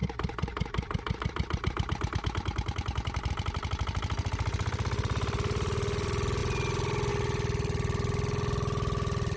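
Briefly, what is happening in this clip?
Small single-cylinder diesel engine starting.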